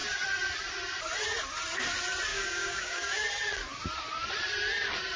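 Voyage Aeronautics PA-1008 palm-size quadcopter drone in flight, its four tiny motors and propellers whining. The whine wavers up and down in pitch as the motor speeds change to steer and hold height.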